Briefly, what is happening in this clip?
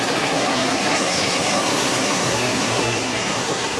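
Class 47 diesel locomotives' Sulzer V12 engines running hard under power as they pass close by, a loud steady engine noise, with a faint high turbocharger whine rising slowly in pitch.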